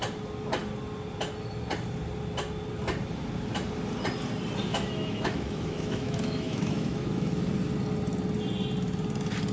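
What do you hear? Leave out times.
Lathe spinning a crankshaft while a toothed belt is held pressed around one of its journals: a steady motor hum under a rough rubbing noise.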